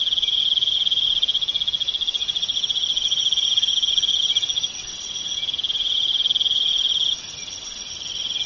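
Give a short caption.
Night-time jungle insect chorus: several insects trilling at once in steady high bands.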